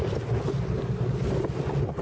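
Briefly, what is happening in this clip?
Inflatable boat under way: a steady motor hum under wind buffeting the microphone and water rushing and splashing alongside the hull.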